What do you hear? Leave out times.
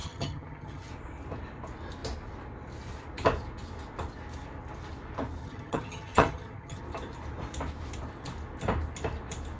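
Fork clicking and scraping against a bowl as guacamole is mashed and stirred: irregular knocks, a few sharper ones, over a low steady hum.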